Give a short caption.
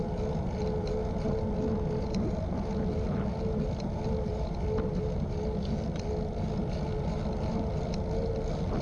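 Steady wind rush on the microphone of a camera moving along a paved trail at about 14 mph, with a constant wavering hum.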